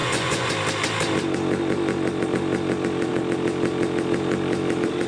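KTM 250 SX two-stroke dirt bike engine idling steadily at the silencer, a fast, even popping run of firing pulses. Its note shifts slightly about one and a half seconds in.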